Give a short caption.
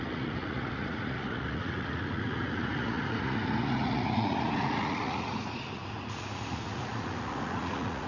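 Road traffic passing on a wet road, tyres hissing.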